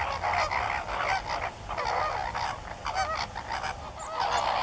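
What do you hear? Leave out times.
A flock of greater flamingos honking continuously, many birds calling over one another at once. This is the chorus of a group courtship display, with head-flagging and wing-salutes.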